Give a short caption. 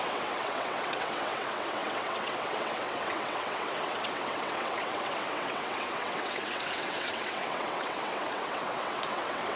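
Steady, faint rush of flowing river water.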